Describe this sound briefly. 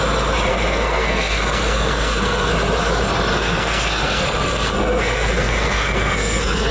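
Abrasive grit-blast nozzle running continuously, a steady loud hiss as it strips rust and paint from a steel truck frame, over a low steady rumble.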